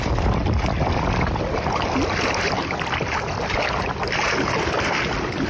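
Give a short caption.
Water rushing and splashing against the hull of a small sailboat under way in choppy water, with irregular wave slaps over a low rumble of wind on the microphone.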